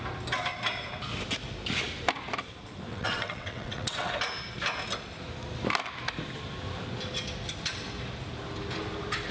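Irregular clicks and knocks of a 360 one-piece breakaway drop mount being handled and fitted against a sprayer boom, over a steady low hum.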